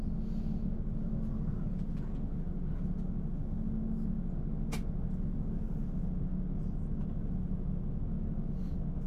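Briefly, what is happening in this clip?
Bus engine and road noise heard from inside the bus as a steady low rumble.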